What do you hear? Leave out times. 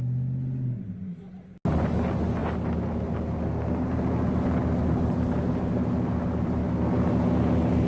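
Airboat's engine and air propeller running at speed: a loud, steady drone with a rush of wind.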